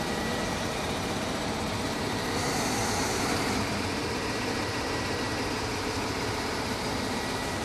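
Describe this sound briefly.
Diesel engine of a Zoomlion QY25V532 25-tonne truck crane running steadily, with its telescopic boom raised and extended, and a faint steady high whine over it.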